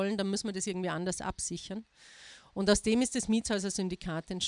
Innstraße, Innsbruck, Österreich - Speakers Corner: Elke Rauth Publisher of dérive.at
Innsbruck, Austria, 15 June 2018